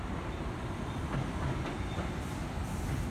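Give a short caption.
R62A subway train arriving at an elevated station: a steady rumble of wheels on the steel structure that grows louder as it draws alongside, with faint wheel squeal.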